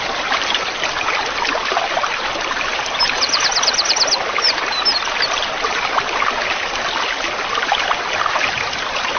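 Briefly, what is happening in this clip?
Brook water flowing steadily.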